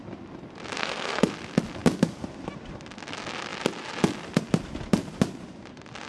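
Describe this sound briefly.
La Rosa aerial fireworks display: a rapid run of shell bursts and bangs with crackling between them.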